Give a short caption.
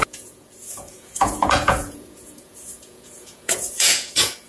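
Wooden spatula stirring and tossing rice vermicelli in a stainless steel pot, with uneven scrapes and knocks against the pot.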